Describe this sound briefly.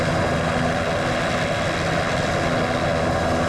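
Crop-spraying helicopter, a two-blade Bell 206-type, flying low and close: loud, steady rotor and engine noise throughout.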